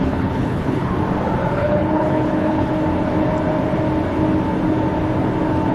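Steady rumble and hiss inside a Waratah electric train carriage, with a few steady electric hum tones joining about one and a half seconds in as the train pulls away from the platform.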